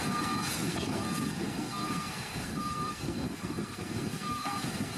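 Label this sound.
reversing alarm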